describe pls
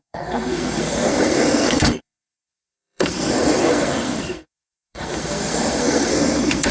Sound effects > Objects / House appliances
DOORSlid-Samsung Galaxy Smartphone, CU Fiberglass Patio Door, Slide Open, Close Nicholas Judy TDC
A fiberglass patio door opening and closing. Recorded at Lowe's.
close, foley, fiberglass, patio, open, Phone-recording, door